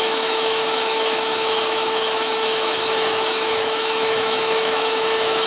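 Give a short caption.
Electric hand mixer running at one steady speed, a constant motor whine with the whirr of its beaters whipping meringue batter as orange food colouring is mixed in.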